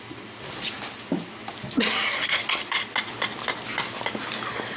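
Metal puppy-pen bars clinking and rattling as border collie puppies press against them: a louder clink about one and a half seconds in, then a quick run of light clicks, four or five a second, for about two seconds.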